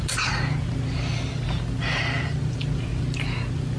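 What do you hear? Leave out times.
Young child eating noodles with her fingers: mouth sounds.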